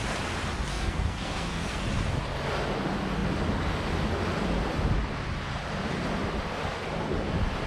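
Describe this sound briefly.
Wind buffeting the microphone over waves washing on the shore, as a steady rushing noise with low rumbling gusts.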